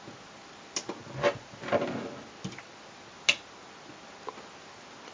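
A few faint clicks and taps of fingers flipping the small switches on a microcontroller input-output board, the sharpest click about three seconds in.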